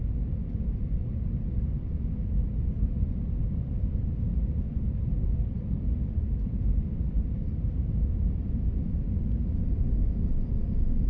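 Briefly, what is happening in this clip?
Cabin sound of an Airbus A321 landing, heard from a window seat by the wing.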